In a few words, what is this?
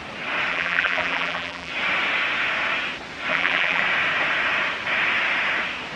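steam hiss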